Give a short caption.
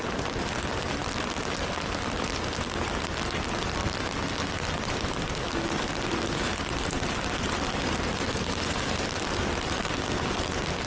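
Steady rain, a dense patter of sharp raindrop ticks, over a low, steady city traffic rumble.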